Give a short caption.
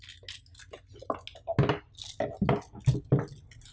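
Close-miked unboxing handling of cardboard, plastic wrap and paper.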